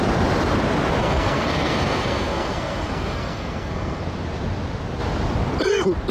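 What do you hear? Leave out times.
Ocean surf washing onto the beach, with wind buffeting the microphone, a steady rush that slowly gets a little quieter.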